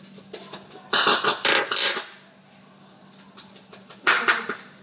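Scraping and clinking of a spoon and bowls, as sticky melted marshmallow is moved into a bigger bowl. It comes in two bursts: a longer one about a second in, and a shorter one a few seconds later, with a few light clicks before them.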